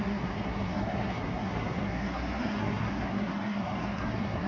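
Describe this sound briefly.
Combine harvester diesel engines running steadily with a constant low drone, one combine towing the other out of deep mud.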